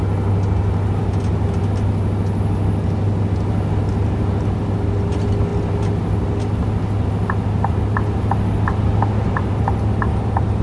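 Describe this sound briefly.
Scania R730's 16-litre V8 diesel running steadily under full throttle up a hill, its pitch holding even.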